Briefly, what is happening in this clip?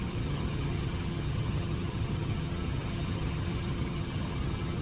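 Cessna 172S's four-cylinder Lycoming piston engine and propeller droning steadily, heard from inside the cabin.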